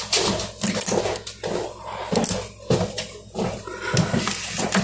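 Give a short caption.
Self-adhesive vinyl contact paper being handled and worked: irregular crinkling and rubbing with many small clicks and taps.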